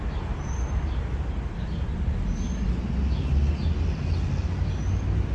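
Distant, steady low rumble of a Boeing 757-200 jet airliner flying high overhead. A small bird chirps a brief high note about three times, with fainter chirps between.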